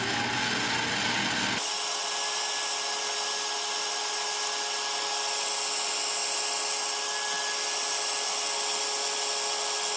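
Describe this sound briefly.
Electric stand mixer running steadily, its wire whisk beating egg whites with cream of tartar in a stainless steel bowl: a constant motor whir with a steady whine.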